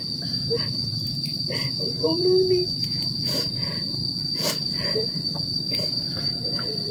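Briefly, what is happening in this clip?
Insects chirring, one steady high-pitched drone, with faint scattered clicks.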